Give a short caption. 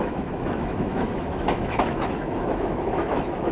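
Railway carriage rolling along the track, heard from an open carriage window: a steady rumble of wheels on rail with irregular clicks and clacks over the rail joints.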